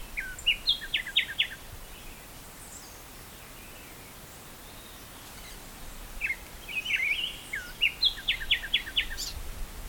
Hato Corozal, Casanare, Colombia - Màs aves